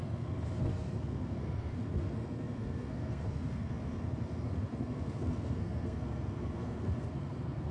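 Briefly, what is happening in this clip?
Cummins ISL9 inline-six diesel of a 2010 NABI 40-foot suburban transit bus heard from inside the passenger cabin, running under load with a steady deep drone.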